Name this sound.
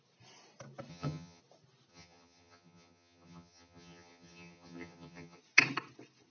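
power tools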